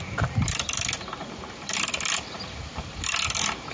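Socket ratchet wrench clicking in three short bursts of rapid clicks, about a second apart, as a bolt in a motorcycle's tail fairing is wound in.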